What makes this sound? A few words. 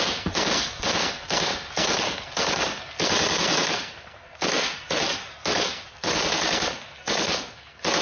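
machine gun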